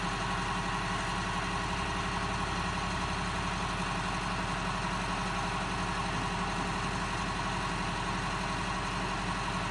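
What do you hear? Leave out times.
Farm tractor's diesel engine running steadily as it moves a loaded tipping trolley.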